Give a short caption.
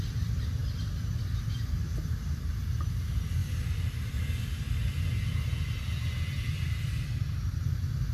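Outdoor ambience: a steady low rumble.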